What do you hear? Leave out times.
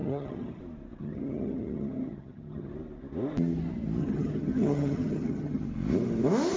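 Kawasaki Ninja H2's supercharged inline-four engine revved while standing: a string of short throttle blips, each rising and falling in pitch.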